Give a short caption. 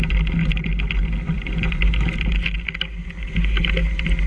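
Mountain bike riding over a rough dirt trail: a loud, steady rumble of wind on the microphone and trail vibration, with frequent small knocks and rattles from bumps.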